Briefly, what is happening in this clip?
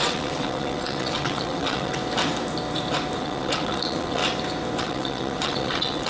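Close-up mouth sounds of people eating boiled seafood: chewing with small wet smacks and clicks coming at an uneven pace.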